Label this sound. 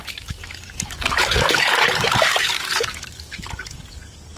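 water splashing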